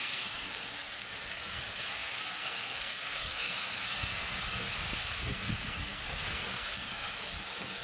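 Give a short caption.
Chile-marinated beef and pork steak strips sizzling and steaming on a hot steel comal over a wood fire, a loud hiss that starts abruptly as the meat hits the metal and slowly eases off.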